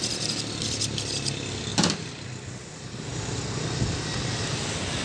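Street traffic running steadily in the background, with quick scraping strokes of a knife drawn along a honing steel in the first second and a half, and one sharp knock about two seconds in.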